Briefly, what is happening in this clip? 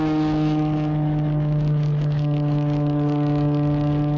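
Model airplane's motor and propeller droning steadily, heard through the onboard camera with wind rush.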